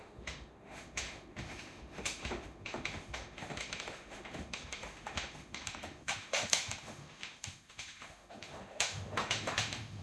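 Irregular clicks and taps of a Dogue de Bordeaux's claws and a long chew bone on a wooden parquet floor as the dog walks about carrying the bone, with a brief lull about three-quarters through.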